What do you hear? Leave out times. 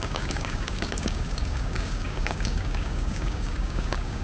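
Light rain falling, with many irregular drops and drips ticking sharply close by, over a steady low rumble.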